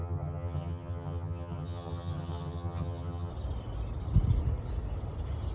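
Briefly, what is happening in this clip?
Steady wind rumble on the microphone.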